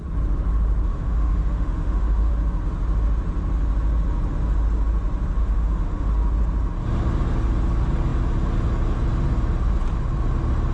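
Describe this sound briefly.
Interior noise of a 1991 Škoda Favorit 135L on the move: a steady engine drone with tyre and wind noise. It comes in three spliced stretches at rising speed, each change sudden, and the last is at 120 km/h, with the cabin at about 73 dBA.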